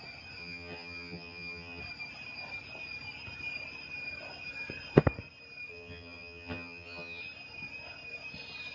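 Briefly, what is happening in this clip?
A continuous, steady high-pitched whine, holding one pitch with a slight waver.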